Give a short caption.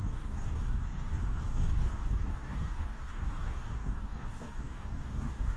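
Steady low rumble of engine and road noise heard inside a van's cabin while it drives in traffic.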